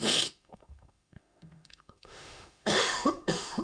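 A man coughing in two bouts: one short cough near the start, then several harsh coughs in quick succession from about two seconds in. The cough comes from his illness after a COVID infection.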